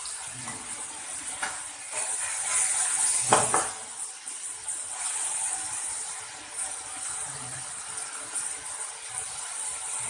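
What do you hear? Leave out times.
Onion, green chilli and chopped tomato sizzling in oil in an aluminium kadai, with a steel ladle scraping and knocking against the pan as they are stirred.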